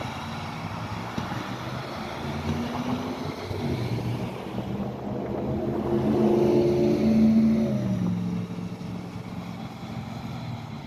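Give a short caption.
Road traffic passing on a wet road: tyre hiss.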